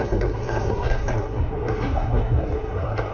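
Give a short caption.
Seibu 2000 series electric train accelerating, heard from inside the car: the traction motors' whine, several tones together, rises steadily in pitch over the low rumble of the wheels, with frequent clicks from the wheels over rail joints.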